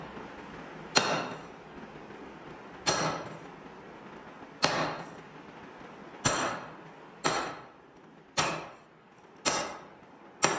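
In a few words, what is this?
hammer and drill press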